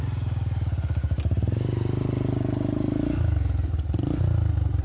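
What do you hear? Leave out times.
Dirt bike engine running, revving up and down in short swells as the bike is walked uphill through wet grass under its own power.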